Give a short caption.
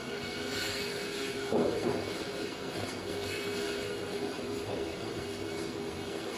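KONE hydraulic elevator car travelling down: a steady hum with several held low tones and faint high tones runs through the descent.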